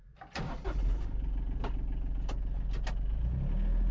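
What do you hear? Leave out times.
Knocks and clatter of someone getting into a John Deere Gator XUV 855D utility vehicle.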